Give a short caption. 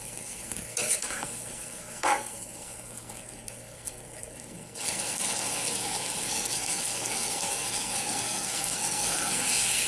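Chicken pieces in thick masala sizzling in a frying pan while a metal spoon stirs them, with occasional sharp clicks of the spoon on the pan.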